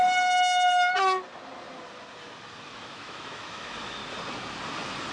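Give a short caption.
Freight train locomotive horn sounding.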